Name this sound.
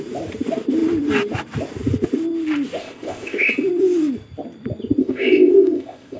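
pigeon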